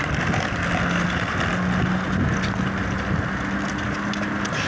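Pedal go-karts' small hard wheels rolling over concrete: a steady rolling noise with scattered light clicks and rattles.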